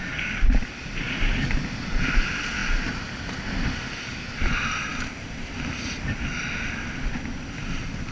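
Surf washing and surging around shoreline rocks, in repeated swells, with wind buffeting the microphone. A single sharp thump comes about half a second in.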